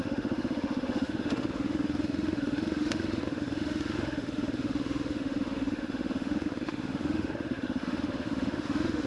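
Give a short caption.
KTM 500 EXC dirt bike's single-cylinder four-stroke engine running at a steady, moderate throttle on a dirt trail, with a few light clattering knocks.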